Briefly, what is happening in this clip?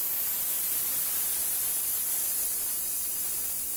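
A man hissing out a long, steady "sss" breath.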